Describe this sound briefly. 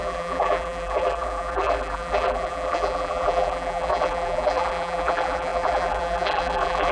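KiHa 120 single-car diesel railcar running at a distance.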